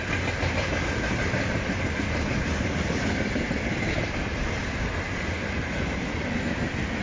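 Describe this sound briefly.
Freight train of rail tank cars rolling past at steady speed, the wheels running over the rails in a continuous loud rumble with a faint high steady tone above it.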